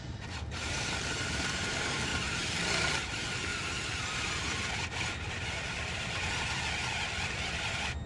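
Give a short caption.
Cordless drill spinning a bit through a broken EGR pipe bolt in a diesel exhaust manifold, the bit held in a bolt-extraction drill guide: a steady grinding whir of the bit cutting metal.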